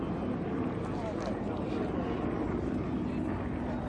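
A Yak-52's nine-cylinder M-14P radial engine and propeller running steadily during an aerobatic manoeuvre.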